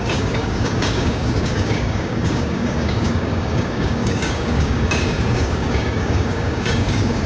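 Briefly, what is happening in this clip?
Express train's LHB passenger coaches rolling past at close range, a steady rumble with irregular sharp clicks as the wheels run over the track.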